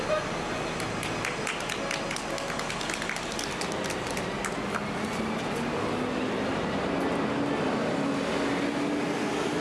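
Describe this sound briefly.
Busy city-street ambience: traffic running and people nearby talking indistinctly.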